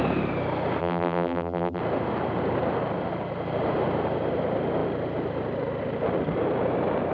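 Motorcycle riding along at a steady speed, its engine heard under a heavy, even rush of wind on the microphone.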